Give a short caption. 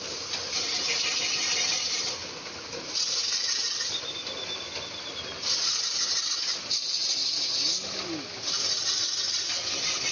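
A crowd of men shouting and calling around yoked bulls running a circuit.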